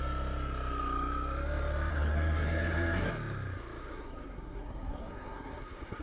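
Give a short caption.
Yamaha trail motorcycle's single-cylinder engine running under way.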